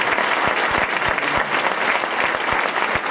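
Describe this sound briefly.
Audience applause.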